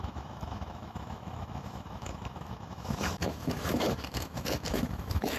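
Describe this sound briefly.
Steady low outdoor rumble.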